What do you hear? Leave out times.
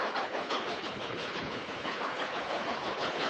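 Narrow-gauge steam train climbing a grade with a mid-train helper locomotive.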